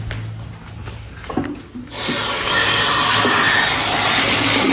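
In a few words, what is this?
hose water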